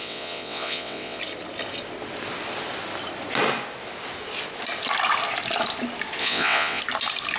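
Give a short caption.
Fish stock pouring from a saucepan into a WMF FusionTec pot.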